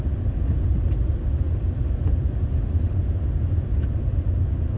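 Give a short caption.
Steady low rumble with faint scattered clicks of a knife slicing tomatoes against a plate.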